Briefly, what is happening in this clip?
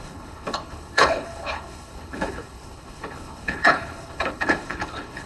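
Scattered metallic clicks and clinks of pliers gripping and working a cut brass pipe nipple loose.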